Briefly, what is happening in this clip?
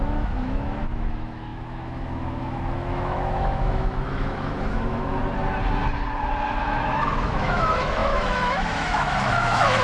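Drift cars sliding sideways at speed: high-revving engines rising and falling in pitch as the throttle is worked, over the continuous screech of tyres skidding and spinning.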